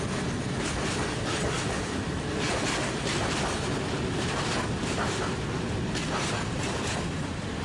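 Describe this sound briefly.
A long train of loaded coal wagons rolling past, its wheels clacking over rail joints in a steady run of knocks over the continuous rumble.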